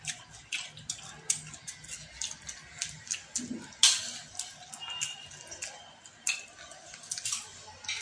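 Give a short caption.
Boiled green soybean pods being handled, shelled and eaten, and jostled in a plastic colander: irregular sharp clicks and crackles, some in quick clusters.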